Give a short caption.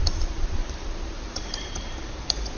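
Computer keyboard keystrokes as a short command is typed: a handful of separate sharp key clicks, scattered unevenly.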